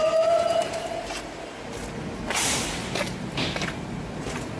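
Stopped New York City subway train at a platform: a short steady tone near the start, a brief hiss of air about two and a half seconds in, and a thump a second later, with another short hiss at the very end.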